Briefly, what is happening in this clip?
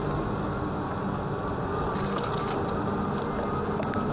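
Solowheel electric unicycle rolling over wet asphalt: a steady hiss and crackle of the tyre on the road and wind on the mics, with a faint motor whine that slowly rises in pitch.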